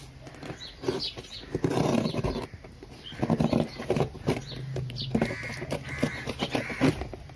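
A cardboard parcel being cut and torn open with a knife: scraping, tearing and sharp handling clicks, busiest about three and a half seconds in. Birds call now and then in the background.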